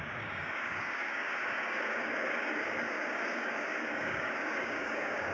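Steady rushing hiss, even and unbroken, with faint low thuds now and then.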